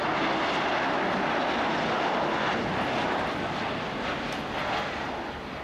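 Boeing 787-9 airliner's GEnx turbofan engines rushing as the jet passes low and lands, loudest in the first three seconds and then fading as it rolls away down the runway.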